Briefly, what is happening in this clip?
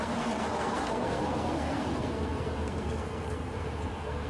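A road vehicle passing.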